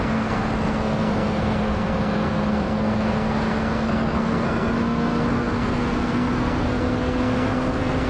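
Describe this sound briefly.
Onboard sound of a Formula Vee racing car's 1200cc Volkswagen air-cooled flat-four engine running steadily over a loud rushing noise.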